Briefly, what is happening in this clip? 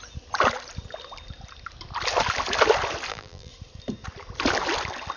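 Hooked smallmouth bass splashing and thrashing at the water's surface beside the boat while it is played in and scooped into a landing net.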